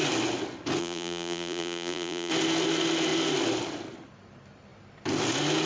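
Preethi mixer grinder with its small steel jar grinding mango pieces and cardamom to a paste, run in pulses: its motor hums steadily, cuts out briefly about half a second in, runs again, winds down to a stop around three and a half seconds in, and starts up once more near the end.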